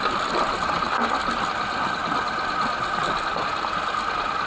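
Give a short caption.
Honda motorcycle engine running steadily at low speed, with scattered sharp clicks and knocks as the bike rolls over rough ground beside the rails.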